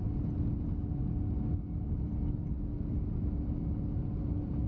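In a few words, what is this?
jet engine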